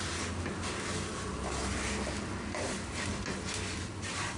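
Spatula stirring roasted white sesame seeds into softened dates in a non-stick kadhai: a dry rustle of seeds with irregular scrapes and taps of the spatula against the pan.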